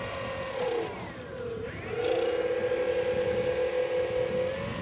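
Electric motors and propellers of a 12-foot-span model DH114 Heron whining steadily as it runs on the grass. The pitch dips about a second in and comes back up about two seconds in, as the throttle is eased and opened again.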